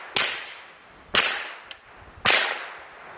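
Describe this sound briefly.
Rifle shots.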